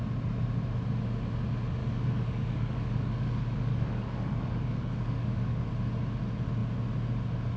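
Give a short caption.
Steady, unchanging drone of a ship's engines and machinery heard on deck: a deep hum with a faint higher tone held above it.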